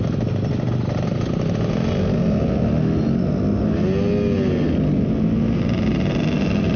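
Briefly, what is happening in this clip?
Yamaha F1ZR's two-stroke single-cylinder engine heard while riding, its pitch climbing in sweeps as it is shifted up through its road-race gear ratios.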